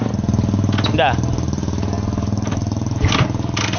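Small motorcycle engine running steadily at low revs.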